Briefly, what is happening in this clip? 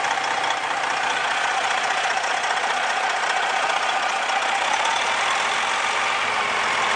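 International DT466 diesel engine of a 2009 Sterling L9500 dump truck idling with a diesel clatter, just after starting.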